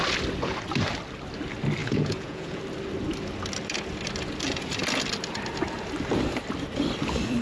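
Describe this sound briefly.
Wind and water lapping around a fiberglass bass boat on choppy water, with a few sharp knocks and clunks on the boat.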